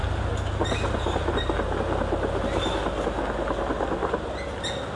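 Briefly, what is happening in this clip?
Sliced guava and spice mix being shaken hard in a lidded plastic jar to coat the slices with masala.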